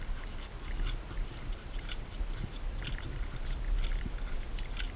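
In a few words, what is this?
dog footsteps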